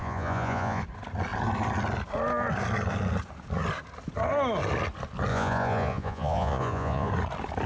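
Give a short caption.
Two Rottweilers growling continuously in a tug-of-war over a hard plastic ball, with a few short higher-pitched cries.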